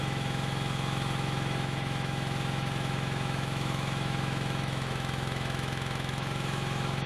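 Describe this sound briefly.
Cub Cadet garden tractor's engine running steadily while the tractor, rigged as a forklift, holds another Cub Cadet up on its forks.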